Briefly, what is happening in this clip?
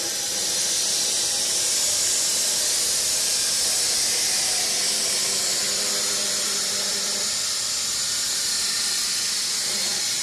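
Stick (arc) welding on steel pipe.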